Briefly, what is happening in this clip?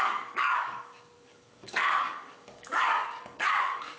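Yorkshire terrier barking excitedly in play, short sharp barks.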